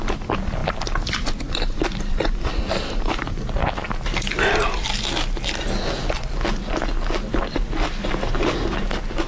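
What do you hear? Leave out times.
Close-miked biting and chewing of crisp-crusted pizza, with a constant run of wet, crunchy mouth clicks and crackles.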